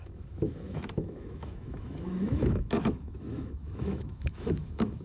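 Hard plastic knocks and clunks on a fishing kayak's hull and motor mount as the motor drive is lowered into the water, with a short rising tone a little before halfway.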